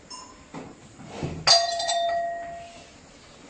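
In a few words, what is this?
metal clang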